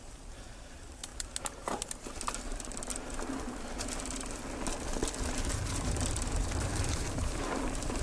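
Mountain bike rolling over leaf-covered dirt singletrack: a steady rumble of tyres on dirt and dry leaves, with sharp clicks and rattles from the bike about one and a half seconds in. The rumble grows louder toward the end.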